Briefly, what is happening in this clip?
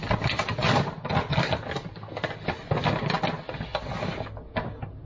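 Crinkling and crackling of a plastic pouch being handled and opened by hand.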